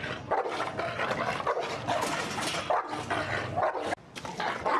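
A large bulldog-type dog barking over and over, with a short break about four seconds in.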